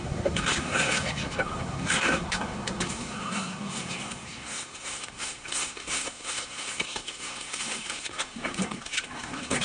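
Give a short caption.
A shovel scraping and digging into a stable's dung-and-earth floor.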